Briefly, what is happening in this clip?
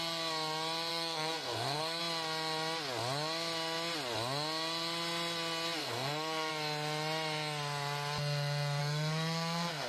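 Two-stroke Stihl chainsaw cutting wood at full throttle.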